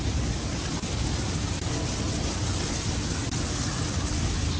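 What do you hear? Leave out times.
Water hissing steadily from a hose spray nozzle as it rinses dirt out of a rooftop AC unit's condenser coil, over a low steady hum.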